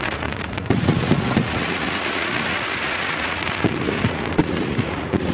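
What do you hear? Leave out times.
Fireworks display: continuous crackling and popping over a steady hiss.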